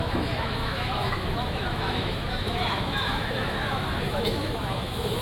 Xinyi Rd., Shengang Township - Walking in the market
Walking in the market, Traffic sound, Vendors, motorcycle
Changhua County, Taiwan, 15 February 2017